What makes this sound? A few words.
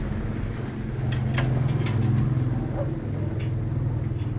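vehicle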